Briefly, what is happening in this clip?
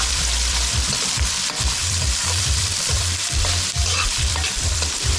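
Chopped onion, garlic, pepper and scallion sizzling in hot oil in a stainless-steel wok, stirred with a metal utensil.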